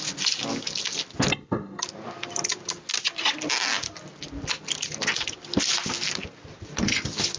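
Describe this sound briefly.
Bubble wrap crinkling and rustling in irregular bursts as it is cut with scissors and wrapped around a small box.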